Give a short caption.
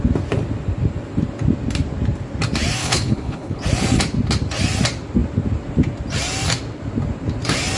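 Plastic housing and motor parts of a Makita DDF446 cordless drill being handled and fitted together.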